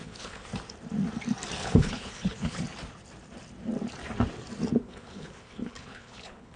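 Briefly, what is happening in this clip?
Soaked grout sponges squeezed and wrung in a tub of suds: irregular wet squelching and crunchy crackling of the foam and sponges, with water trickling and dripping back into the tub.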